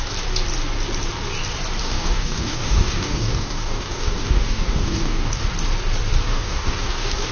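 Batter-coated chickpea pieces deep-frying in hot mustard oil in a wok: a steady crackling sizzle as fresh pieces are dropped in one by one.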